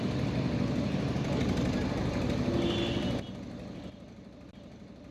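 An engine running with a rough, pulsing sound, which drops abruptly to a fainter steady engine hum about three and a half seconds in; a brief high chirp comes near the three-second mark.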